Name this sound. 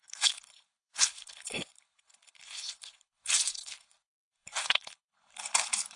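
squelching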